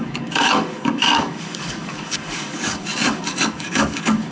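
Hands rubbing and handling a dogwood blank mounted on the lathe: irregular dry scraping rubs of skin on wood, with two louder strokes about a second in.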